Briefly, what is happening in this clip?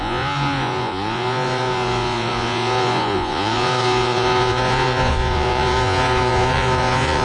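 Two-stroke chainsaw engine powering a homemade radio-controlled speed boat, running at high revs.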